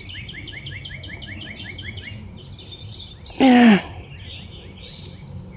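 Songbird chirping: a rapid run of short, falling chirps, about five a second, for the first two seconds, then scattered chirps. About three and a half seconds in, one short, loud vocal sound falls in pitch.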